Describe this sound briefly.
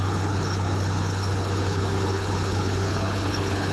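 Komatsu D53A crawler bulldozer's diesel engine running steadily while the dozer pushes soil.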